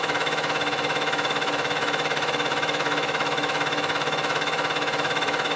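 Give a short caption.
8mm film projector running: a steady mechanical hum with several constant tones that never change. The film itself is silent, so this is the projector heard during the transfer.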